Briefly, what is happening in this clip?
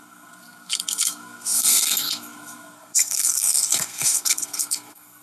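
Paper sticker sheet and small plastic toy parts being handled: bursts of crinkly rustling with a few sharp clicks.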